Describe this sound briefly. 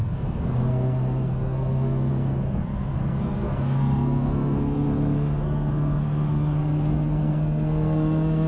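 Race car engine heard from inside the cockpit, held under power as its pitch climbs slowly through two long pulls.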